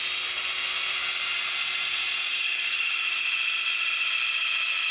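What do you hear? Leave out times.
Cordless drill boring a hole through a metal license plate with a twist bit.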